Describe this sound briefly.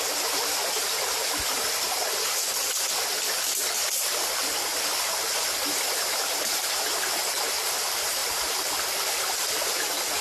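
Shallow rocky stream trickling steadily over stones, with a few short, sharp sounds.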